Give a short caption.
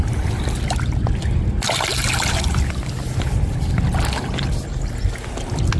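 Small waves lapping against a rocky lake shore under a steady low rumble.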